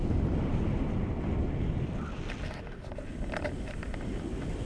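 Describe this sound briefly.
Wind buffeting an action camera's microphone in paraglider flight.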